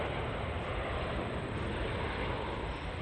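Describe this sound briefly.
C-17 Globemaster III's four Pratt & Whitney F117 turbofan engines on a low display pass.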